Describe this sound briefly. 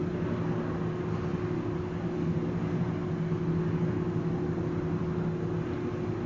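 Steady low mechanical hum, a constant drone that holds one pitch throughout, over a soft even hiss.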